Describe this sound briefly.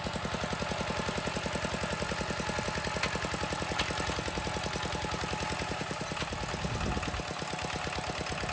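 Kubota two-wheel walking tractor's single-cylinder diesel engine running steadily under load while pulling a plough through wet paddy soil, with a rapid, even diesel beat.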